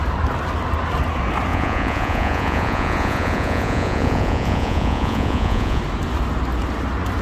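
Steady background noise of distant road traffic, an even hum with a low rumble and no distinct events.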